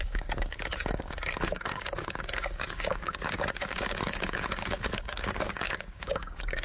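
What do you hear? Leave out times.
Sea water sloshing and splashing around a camera held half-submerged at the surface, a dense steady crackle with gurgling.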